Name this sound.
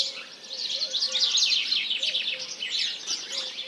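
songbird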